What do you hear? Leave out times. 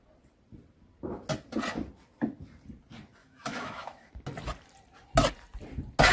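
A spoon stirring and scraping chopped vegetables in a frying pan, with scattered clinks and knocks of utensils and dishes.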